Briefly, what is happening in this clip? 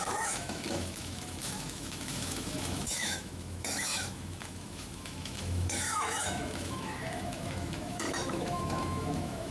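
Metal spatula scraping and turning bread cubes and vegetables around a metal kadai, about six loud scrapes at irregular intervals, over a steady sizzle of the stir-fry.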